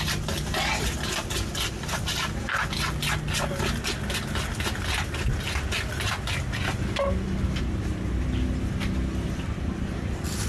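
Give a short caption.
Wooden pestle pounding in a clay mortar as papaya salad is made.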